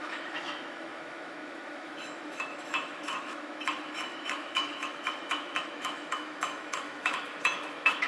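Chipping hammer striking the slag off a freshly laid flux-cored weld bead on steel plate: a quick run of light, ringing metal-on-metal taps, about three a second, starting a couple of seconds in, over a steady low hum.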